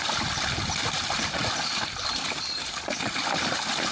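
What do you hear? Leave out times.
A Kelpie-cross dog splashing without a break in a plastic clam-shell paddling pool, pawing and churning the water with its front legs and throwing it about.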